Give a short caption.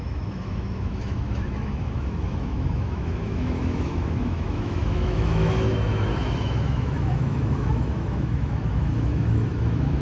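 Street traffic of cars and motorbikes passing on a busy road, with a steady engine rumble.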